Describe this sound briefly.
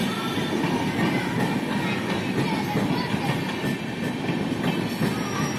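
Passenger express coaches rolling past at speed, their wheels clattering over the rail joints in a steady run of knocks, with a few brief faint wheel squeals.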